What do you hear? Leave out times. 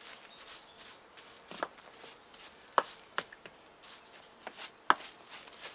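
Flat stones clacking and knocking against one another as they are handled and set on a stone wall.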